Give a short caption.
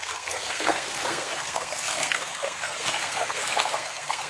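Stream water running steadily.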